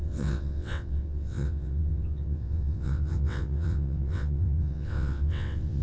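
A man gasping and breathing hard in short, uneven breaths, the first few with a brief falling whimper, over a low steady drone.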